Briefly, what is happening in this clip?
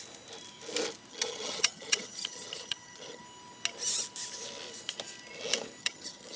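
Radio-controlled rock crawler's small electric motor and gears whirring in short stop-start bursts as it crawls over rocks, with its tyres and chassis scraping and rubbing on stone.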